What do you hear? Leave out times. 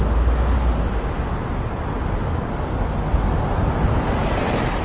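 Steady traffic and road noise from a moving vehicle, heard through a microphone mounted outside it.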